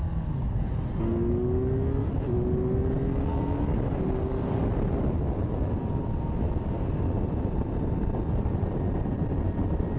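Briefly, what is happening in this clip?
Kawasaki Z900 inline-four engine accelerating hard.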